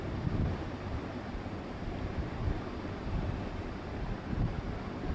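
Steady background noise, an even rushing hiss, with a couple of faint low thumps.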